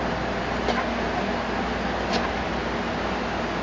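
Steady background hiss with two faint clicks about a second and a half apart: the sewing machine's needle mechanism ticking as its handwheel is turned slowly by hand.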